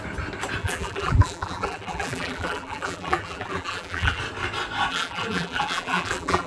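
Close-up rasping and rubbing of hands scratching and petting a bulldog's fur and skin, irregular throughout with a few soft low thumps.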